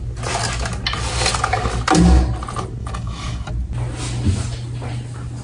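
Handling noise as a hand rummages at a hair dryer and its cord in a wooden storage box, then one sharp wooden knock about two seconds in, as of the box's wooden lid being shut, followed by a few light clicks over a low steady hum.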